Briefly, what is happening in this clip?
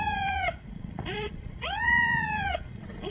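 Very young kitten mewing: three long, high-pitched cries, the first the longest and sliding down in pitch, with a few short squeaks between them.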